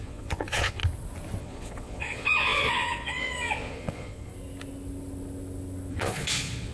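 Gamo Arrow .22 PCP air rifle's bolt being cycled with a few sharp clicks, then a single loud shot near the end. A rooster crows in the background about two and a half seconds in.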